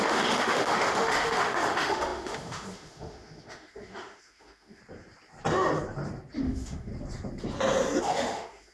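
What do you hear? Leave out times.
A young girl singing a short solo line.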